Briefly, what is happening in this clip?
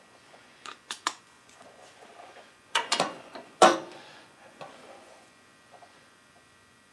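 Sharp metal clicks and clinks of a socket, extension and torque wrench being fitted onto a cylinder head bolt.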